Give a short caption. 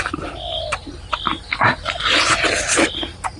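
Short animal calls, each a brief falling cry, repeated several times among scattered sharp knocks and clicks.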